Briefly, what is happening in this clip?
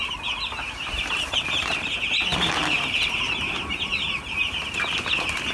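A large flock of young chicks peeping continuously, a dense chorus of many short high chirps overlapping.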